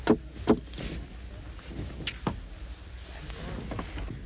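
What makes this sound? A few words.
hatchet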